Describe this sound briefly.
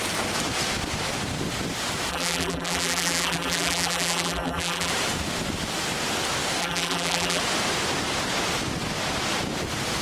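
Violent storm wind with heavy rain, blowing without let-up through trees and buffeting the microphone; the filmer calls it a tornado.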